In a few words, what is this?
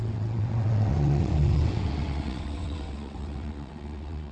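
vehicle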